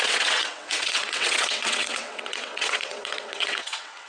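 Thin plastic takeout bag crinkling and rustling as it is handled and unpacked. It is loudest in the first second, then goes on in sparser crackles until it stops just before the end.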